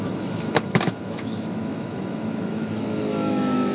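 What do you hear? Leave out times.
Steady roar of an Airbus A330's jet engines and airflow in the cabin during the climb after takeoff.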